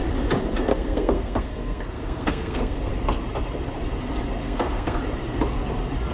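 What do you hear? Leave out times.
Alishan Forest Railway narrow-gauge train running along the track: a steady rumble with wheels clicking over rail joints.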